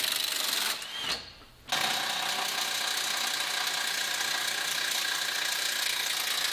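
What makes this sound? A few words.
impact wrench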